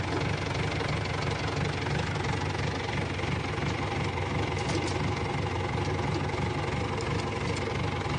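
John Deere 2450 tractor's diesel engine idling steadily, moments after being started.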